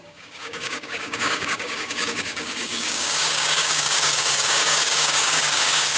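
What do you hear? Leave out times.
A turning tool scraping and cutting a jackfruit-wood vase spinning on a wood lathe: uneven rasping over the lathe's steady low hum. After a short lull, an angle grinder with a sanding disc starts up and runs steadily, sanding the wood.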